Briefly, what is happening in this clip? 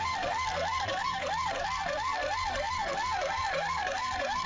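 Ambulance siren in a fast yelp.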